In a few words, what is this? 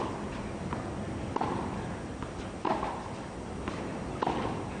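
tennis ball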